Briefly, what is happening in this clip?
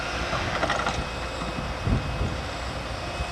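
Heavy diesel earthmoving machinery running.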